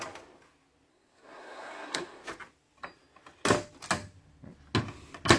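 Wooden cabinet drawer on metal ball-bearing slides pulled out and pushed back in, two rolling, rushing slides, then wooden cabinet doors shut with four sharp knocks in the second half.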